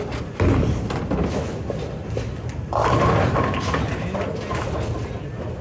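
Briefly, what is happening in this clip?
Bowling balls and pins crashing in a bowling alley.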